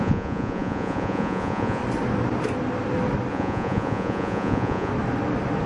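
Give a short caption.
Subway train pulling out of a station and running into the tunnel: steady rumble of wheels on rail with a faint electric motor whine, heard from inside the driver's cab.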